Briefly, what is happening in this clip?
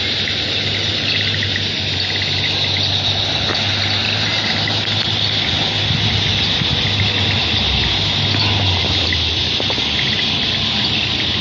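A dusk chorus of crickets and other insects.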